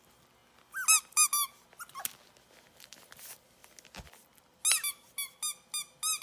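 Puppies biting a squeaky plush toy: short high-pitched squeaks in quick runs, a cluster about a second in and a longer run near the end. A dull thump comes about four seconds in.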